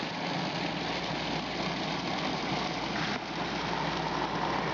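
Wine pump running steadily during a pump-over, with fermenting red juice gushing and splashing out of the outlet pipe.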